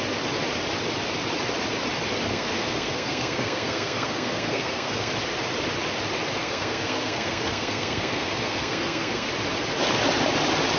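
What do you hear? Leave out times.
Stream water running steadily.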